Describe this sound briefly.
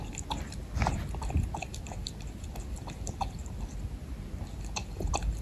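Bengal cat lapping water from a drinking glass: a long run of faint, quick wet tongue clicks.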